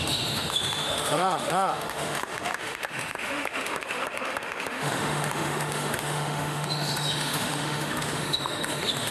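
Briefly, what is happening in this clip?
Table tennis ball clicking off rackets and the table in quick exchanges, with more clicks from play at other tables in a large, echoing sports hall. Voices in the hall and a steady low hum run underneath.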